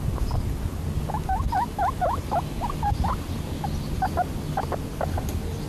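Four-week-old baby guinea pig squeaking loudly: a quick string of short, high squeaks from about a second in, then a few more in the second half.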